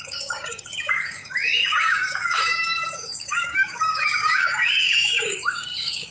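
Birds calling faintly, several curving whistled calls overlapping one another, with a thin steady high-pitched tone underneath.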